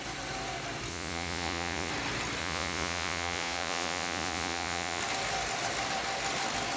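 Go-kart engines running as the karts drive around the track, a steady drone with a thin whine over it, heard from the driver's seat of one kart.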